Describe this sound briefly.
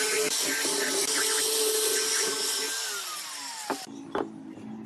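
Electric angle grinder with a sanding disc sanding wood: a steady high motor whine with a scratchy rasp of the disc on the grain.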